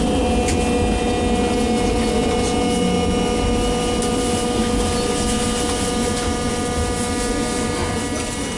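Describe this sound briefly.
Inside a Hiroshima Electric Railway 800-series tram running on street track: a low running rumble.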